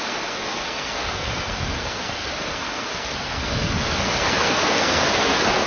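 Cachoeira do Avencal waterfall's falling water in heavy flow: a steady rush that grows louder about four seconds in.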